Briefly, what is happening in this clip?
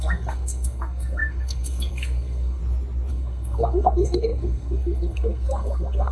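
Close-up gurgling and bubbling of liquid inside a glass globe as it is tilted and swirled: many quick small pops falling in pitch.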